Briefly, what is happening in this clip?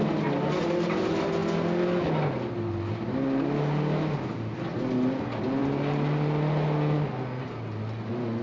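Folk-race car's engine heard from on board, revving hard and dropping back at each gear change several times over.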